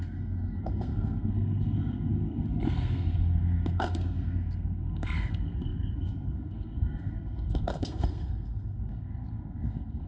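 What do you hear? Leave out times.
Cricket bat striking the ball in net practice.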